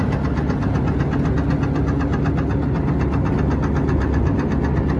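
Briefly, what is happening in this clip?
Tractor engine running steadily at idle, with a fast, even firing beat.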